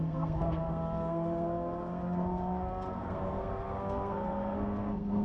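Kia Picanto rally car's engine heard from inside the cockpit, pulling under acceleration with its pitch climbing slowly, then a brief dip near the end.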